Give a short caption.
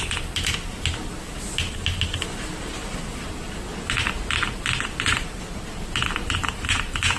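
Typing on a Mode Sonnet custom mechanical keyboard with an FR4 plate, lubed NovelKeys Cream Dreams linear switches, lubed stabilizers and full foam.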